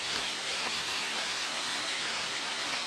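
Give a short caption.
Steady outdoor rushing hiss with no pitch.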